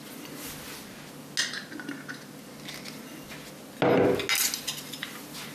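Cutlery and a plate being handled: a sharp click about one and a half seconds in, then a louder knock followed by a few clinks about halfway through.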